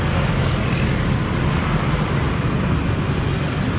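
Steady street traffic noise from motorbikes and scooters passing on a busy road, a continuous rumble with no single vehicle standing out.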